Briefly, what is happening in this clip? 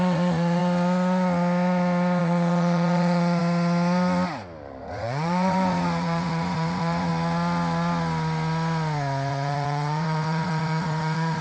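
Patriot GS142 two-stroke chainsaw cutting acacia logs: it revs up and holds full throttle through three long cuts, dropping back to idle between them.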